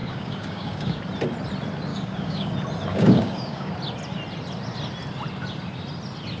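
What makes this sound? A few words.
landing net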